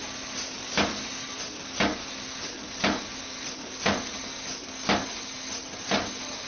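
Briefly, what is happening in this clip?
Motorised Lego Technic walking robot running.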